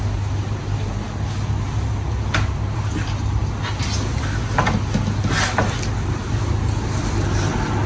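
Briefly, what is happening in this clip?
Kitchen knife cutting a celery stalk on a plastic cutting board: a few scattered sharp taps and crunches over a steady low hum.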